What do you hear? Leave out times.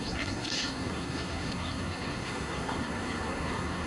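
Baby chicks peeping in many short, high chirps.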